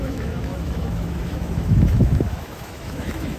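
Rainy city street ambience: steady rain and wet-pavement noise with passers-by talking. A low rumble swells about two seconds in and is the loudest moment.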